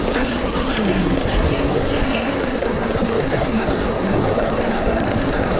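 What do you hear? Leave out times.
A car's engine running as the car rolls slowly up a road toward the listener, a steady low hum.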